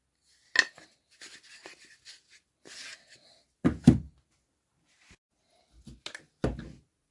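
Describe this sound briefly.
Small thin fiberboard squares being handled and set down on a plastic-covered workbench: a few sharp clacks and thumps.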